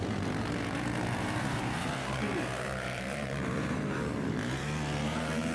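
Dirt bike engines revving hard as they race on a dirt track, their pitch rising and falling, with one engine holding a steady note near the end.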